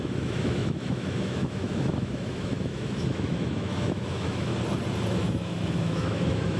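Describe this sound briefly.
Wind rushing over the microphone of a moving motorcycle, over the steady low drone of engines from a log-laden truck and a scooter close ahead.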